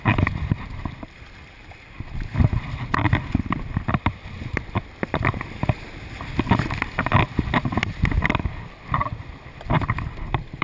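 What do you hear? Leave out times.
Whitewater rapids rushing around a kayak, broken by frequent sharp splashes as paddle strokes and waves slap the water and the hull.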